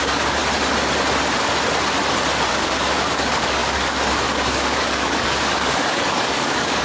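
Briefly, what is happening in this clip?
Rushing water of a stream cascading over rocks, a steady noise.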